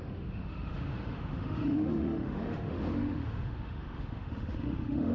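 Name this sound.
dirt bike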